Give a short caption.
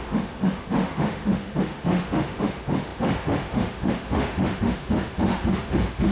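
Carriages of a departing train rumbling and clattering over the rail joints.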